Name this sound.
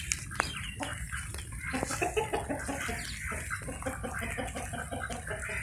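duck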